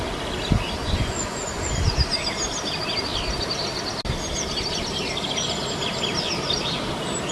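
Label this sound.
songbird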